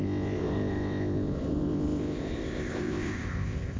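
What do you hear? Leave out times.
Dirt bike engines running, one revving up and down with the throttle a few times over a steady lower engine drone.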